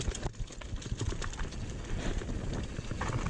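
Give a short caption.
Mountain bike rattling over a rough dirt trail at speed: a continuous run of sharp knocks and clatter from the bike and its wheels over bumps, over a heavy low rumble of wind on the action camera's microphone.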